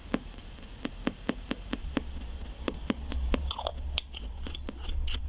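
A PSB7 spirit box sweeping the AM band through its speaker, set to a 250 ms scan rate. Faint static carries a quick steady click at each station step, about four a second, with a few louder crackles and a brief snatch of radio sound near the middle.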